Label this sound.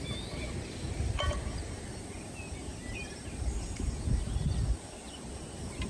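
frying pan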